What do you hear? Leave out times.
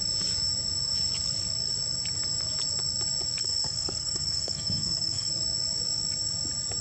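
Steady high-pitched chorus of insects, two even whining tones held throughout, with a few faint ticks over a low rumble.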